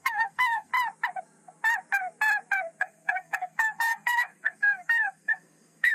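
A rapid run of short, pitched animal calls, about three to four a second, each dropping a little in pitch, broken by two short pauses.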